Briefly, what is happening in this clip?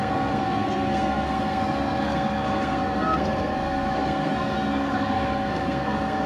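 Airliner cabin noise in an Airbus A321 in flight: a steady rush of air and engine noise with several steady droning tones over it.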